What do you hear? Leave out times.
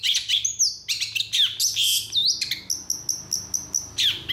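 Long-tailed shrike (cendet) singing actively: a fast, nearly unbroken string of varied chattering notes and short whistles.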